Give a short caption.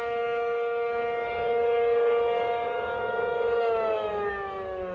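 ACA Penetrator-50 rotating tornado siren sounding the attack signal.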